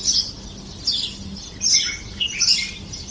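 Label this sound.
bird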